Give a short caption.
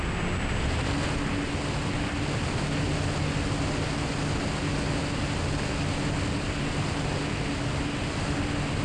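Brushless electric motor and propeller of a Parkzone Mustang RC plane running in flight, heard from a camera mounted on the plane, over a steady rushing noise.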